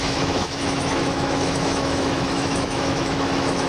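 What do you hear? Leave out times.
Volvo B7TL double-decker bus under way, heard from inside: a steady engine drone and road noise with a loud hoover-like whine.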